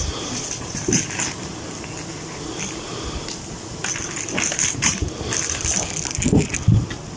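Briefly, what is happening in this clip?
A house cat at play: scattered light taps and thumps of paws and a toy ball on a wooden floor and rug.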